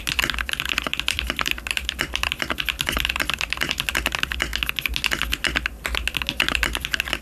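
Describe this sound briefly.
Typing on an Ikki68 Aurora mechanical keyboard with a polycarbonate plate, Marshmallow switches lubed with Krytox 205g0 and IFK Comfy keycaps. A few separate clicks come first.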